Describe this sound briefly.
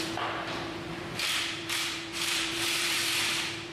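Workshop hammering: repeated sharp metal strikes and clanks at irregular times.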